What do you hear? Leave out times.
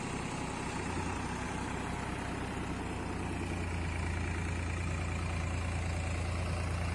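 Massey Ferguson 7250 DI tractor's diesel engine running steadily while it pulls a tine cultivator through the soil.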